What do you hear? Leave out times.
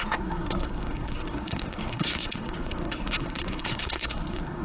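Irregular clinks and knocks of cast iron sewing machine treadle frame parts and loose bolts being handled and set down on a wooden workbench, over a steady low hum.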